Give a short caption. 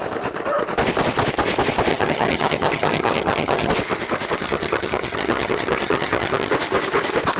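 Ice cubes and rock salt rattling in a plastic tub shaken hard by hand, a fast, continuous clatter: the tub is being agitated to churn the custard in the jar inside into ice cream.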